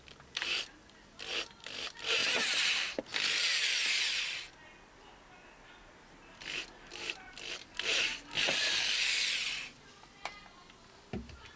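Stanley power drill boring through a plastic motorcycle front fender into the wooden block beneath. It comes in several short blips of the trigger and two longer runs of one to two seconds. A single knock sounds near the end.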